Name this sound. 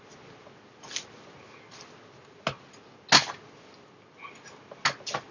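hand slaps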